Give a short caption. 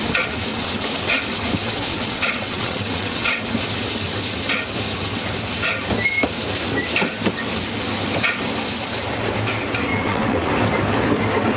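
Narrow-gauge steam train under way: a steady rushing hiss of running noise.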